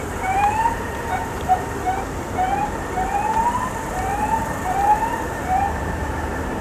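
A landed Lockheed C-5M Super Galaxy rolling out, its jet engines heard as a distant steady whine over a low rumble. Over it, a dozen or so short rising chirps repeat about every half second.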